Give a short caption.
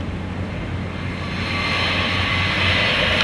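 Mercedes-Benz W123 200T estate with its 2.0-litre four-cylinder inline engine driving past.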